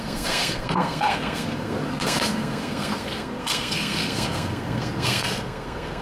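Clothes being handled and tossed onto a bed: rustling fabric with a series of sharp clicks and knocks, thinning out near the end.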